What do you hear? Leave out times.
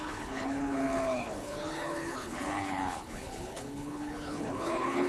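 A herd of cows and bulls mooing, many drawn-out calls overlapping one another, several at a time.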